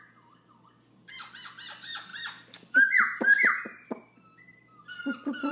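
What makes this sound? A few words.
laughingthrush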